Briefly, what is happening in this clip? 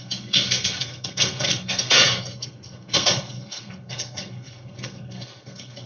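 Clear plastic crinkling and rustling as it is handled, with irregular small clicks and crackles.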